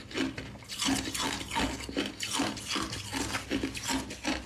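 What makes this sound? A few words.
ice chewing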